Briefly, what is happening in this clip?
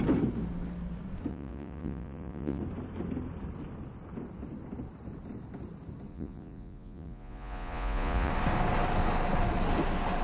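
Pickup truck driving on a rough dirt and gravel track: engine and tyres on gravel growing louder as it comes closer, with several sharp knocks and rattles as it goes over bumps.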